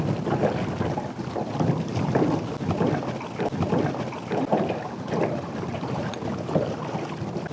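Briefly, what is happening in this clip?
Water lapping against the hull of a small fishing boat in uneven little splashes, with wind buffeting the microphone.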